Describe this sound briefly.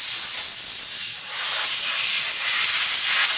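Compressed-air blow gun blasting copper chips off a part clamped in a milling-machine vise.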